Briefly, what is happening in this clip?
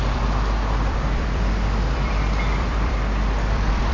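Steady background hiss over a constant low hum, with no distinct events.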